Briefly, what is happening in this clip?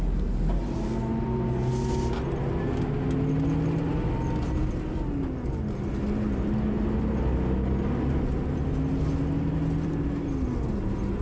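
Scania K360IB bus's DC13 inline-six diesel engine under way.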